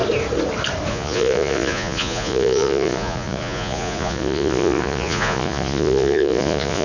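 A dove cooing in short low phrases, repeated every second or two. Light clicks and smacks of people eating rice by hand from steel plates are heard between the coos.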